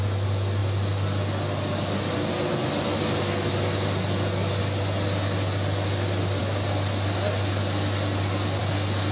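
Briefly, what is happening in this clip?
Tuff Tread HS Elite high-speed treadmill's motor and belt running steadily with no runner on the belt: a loud, even low hum with a few faint higher steady tones.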